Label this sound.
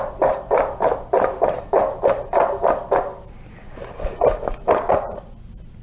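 mixing bowl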